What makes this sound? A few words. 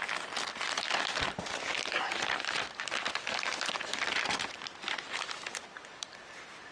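plastic bag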